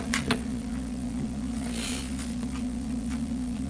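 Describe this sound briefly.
A steady low electrical hum.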